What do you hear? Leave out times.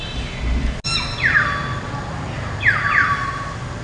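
High-pitched animal calls sweeping downward in pitch.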